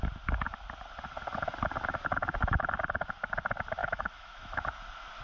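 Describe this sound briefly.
Waterfall with rushing, splashing water, loudest in two long stretches, with irregular low rumbling gusts beneath.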